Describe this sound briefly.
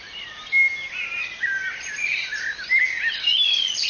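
Many birds chirping and singing at once, short overlapping calls and whistles coming thick and fast, over a steady high hiss.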